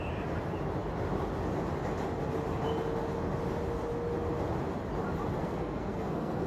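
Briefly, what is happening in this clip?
New York City 7 subway train running between stations, heard from inside the car: a steady rumble and rattle of the wheels on the rails.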